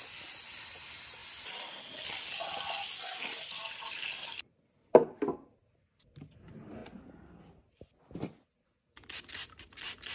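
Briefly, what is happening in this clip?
Clear plastic fridge bins and containers being handled and set down, a run of knocks and clatters.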